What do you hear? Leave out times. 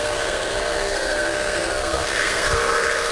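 Electric pet grooming clipper fitted with a snap-on comb, running with a steady buzz as it skims a puppy's coat.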